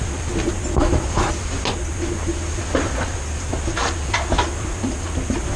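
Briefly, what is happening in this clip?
Footsteps scuffing and crunching irregularly on a sandy cave path.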